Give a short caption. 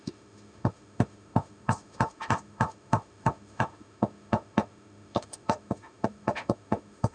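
Glue stick tapping and rubbing across a book page on a wooden table.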